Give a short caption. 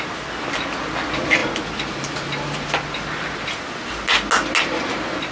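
Pliers working wire on a hand-carved wooden fishing lure: faint scattered metal ticks.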